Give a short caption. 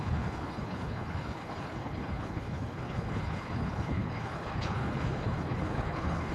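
Jet engines of a Boeing 777-300 on landing, a steady low rumble through the approach and touchdown.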